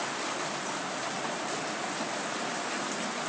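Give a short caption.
Steady rain falling.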